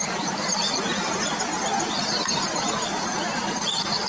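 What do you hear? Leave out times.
Meadow bunting singing.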